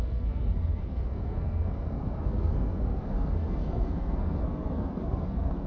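Steady deep underwater rumble of a submerged submarine, a low even drone with a faint hiss above it.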